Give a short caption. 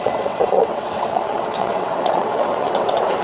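Farm four-wheel drive heard from inside the cab, its engine running and tyres rolling slowly over a dirt track, with a steady rumble.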